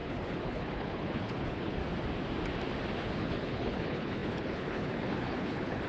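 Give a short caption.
Steady rushing noise of ocean surf and wind on the microphone, even in level throughout.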